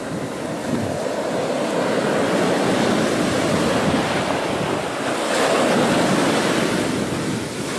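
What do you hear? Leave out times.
Ocean surf breaking and washing up the beach.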